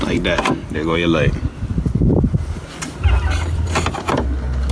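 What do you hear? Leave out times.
A screwdriver and knife blade clicking and scraping against the plastic license plate light housing as it is pried out of a BMW 335i's trunk lid.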